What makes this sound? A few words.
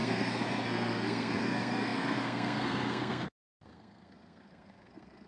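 jeep engine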